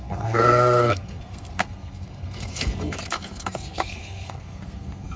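A penned goat or sheep gives one loud, quavering bleat lasting under a second, about half a second in. Scattered light clicks and rattles follow.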